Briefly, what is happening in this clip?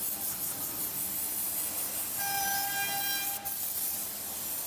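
A Ginchoor 1325 CNC router carving a wooden board: a steady high hiss from the spindle cutting.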